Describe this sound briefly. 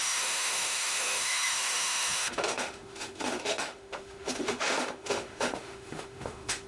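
Metal-shop machining in separate takes. A belt grinder runs with a strong motor hum while a steel piece is ground against the belt, throwing sparks.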